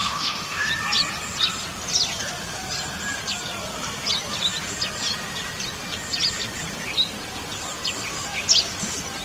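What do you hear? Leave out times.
Small birds chirping in the background, short high chirps scattered irregularly over a steady outdoor hiss.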